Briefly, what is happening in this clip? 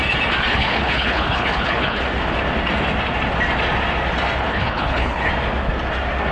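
Pakistan Railways passenger coaches rolling slowly past on the track, their wheels clicking over the rail joints under a steady low rumble.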